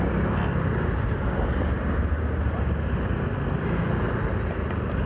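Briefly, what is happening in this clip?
Motorcycle engine running steadily while riding in slow traffic, heard from the rider's seat, under a constant rushing noise of road and wind.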